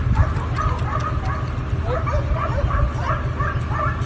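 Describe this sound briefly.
Dogs whining and yipping over and over in short, high calls, over a steady low rumble.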